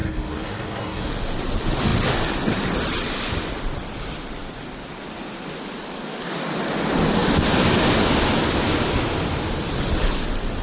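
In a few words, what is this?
ocean surf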